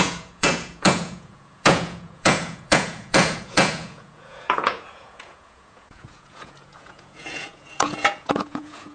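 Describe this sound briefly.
Hammer blows on metal at a car's rear suspension.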